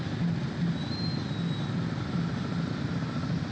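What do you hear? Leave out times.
Motorcycle engines idling in a dense crowd make a steady low rumble.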